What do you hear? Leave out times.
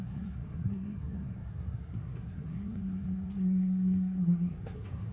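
Commuter rail train heard from inside a passenger coach as it slows into a station.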